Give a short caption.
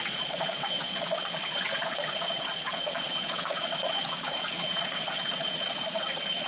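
A shallow rainforest stream trickling quietly over rocks.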